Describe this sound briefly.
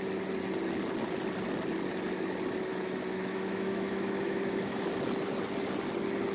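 Paramotor's two-stroke engine and propeller running steadily at cruise power in flight: a constant, even drone with no change in pitch.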